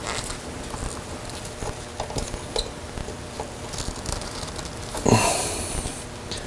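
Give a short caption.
Small metallic clicks and taps as needle-nose pliers grip and bend the tab of a steel split pin in a motorcycle's rear axle castle nut.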